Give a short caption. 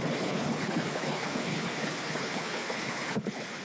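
Surf breaking and washing over a shore of rounded boulders, a steady rush of water.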